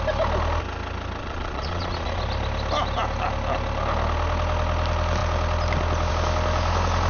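Tractor engine idling steadily, a low even hum that slowly grows louder.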